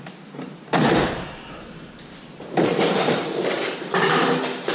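Plastic radiator fan shroud of a 6.7 Cummins being tugged and knocked against the radiator: one sharp knock about a second in, then a couple of seconds of clattering and scraping. It is still held to the lower radiator seal by a clip that was missed.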